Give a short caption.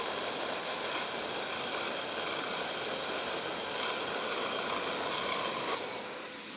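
Pillar drill running a hole saw through a wooden disc: a steady high motor whine over cutting noise.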